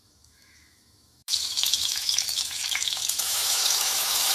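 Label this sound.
frying food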